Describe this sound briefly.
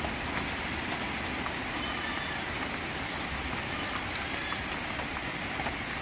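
Steady, even outdoor hiss like light rain or wind in palm fronds.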